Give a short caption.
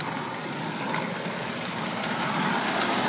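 A toy train set running along its track: a steady running noise that grows gradually louder, with a few faint clicks.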